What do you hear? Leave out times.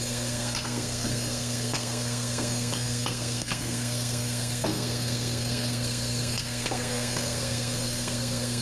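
Manual needle bearing insert machine running: a steady electrical hum under a constant hiss, with scattered light mechanical clicks.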